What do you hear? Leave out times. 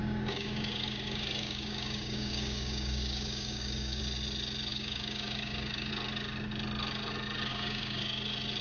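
Delta 46-460 wood lathe running with a steady hum while a flat scraper shaves a spinning wooden sphere, the cut giving a hiss of scraping wood: the final clean-up cut to bring the sphere true.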